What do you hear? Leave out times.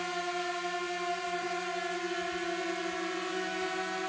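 DJI Mini 2 quadcopter hovering with propeller guards fitted: its four propellers give a steady buzzing whine that holds an even pitch throughout.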